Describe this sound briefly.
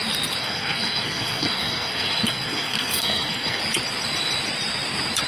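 Rainforest ambience.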